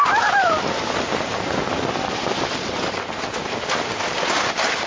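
Wooden roller coaster train running along its track, a steady rushing rattle of wheels and wind. Riders let out a brief high scream right at the start, the loudest moment.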